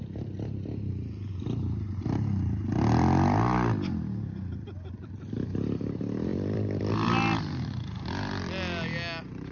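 Small dirt bikes revving up and easing off as they ride past, loudest about three seconds in and again about seven seconds in.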